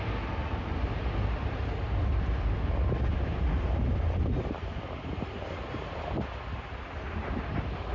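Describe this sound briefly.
Steady mechanical rumble of a stone-crushing plant running: crushers, conveyors and screens heard as one continuous industrial din.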